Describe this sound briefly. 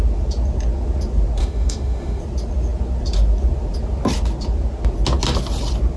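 Small hard plastic toy pieces being handled and set down, giving a handful of scattered light clicks and taps over a low steady hum.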